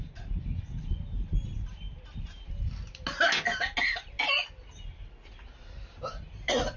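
A man coughing hard after gulping a strong gin drink: a fit of three coughs about three seconds in, then two more near the end.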